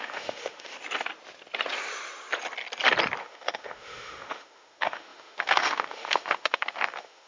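Footsteps on a rocky trail, irregular scuffs and clicks, mixed with close rustling of clothing and pack straps.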